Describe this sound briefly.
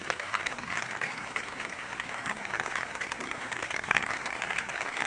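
Steady rain falling, a dense even patter of many small drops.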